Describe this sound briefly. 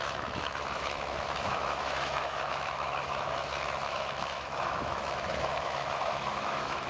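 Helibras AS350B3 Ecureuil helicopter's single turboshaft and main rotor running steadily as it flies low nearby, with a thin high turbine whine over the rotor noise.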